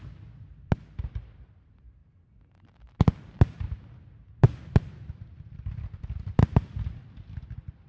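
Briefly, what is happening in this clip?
Fireworks going off.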